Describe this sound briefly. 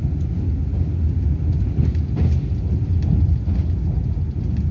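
Steady low running rumble inside the passenger cabin of a Taiwan Railway EMU3000 electric multiple unit travelling at speed, with scattered faint clicks.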